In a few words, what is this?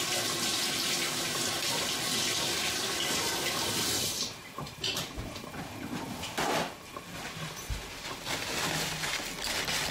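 faucet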